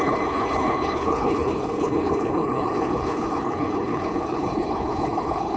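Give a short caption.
Radio-controlled Volvo A40G 6x6 articulated dump truck model running with a steady mechanical drone.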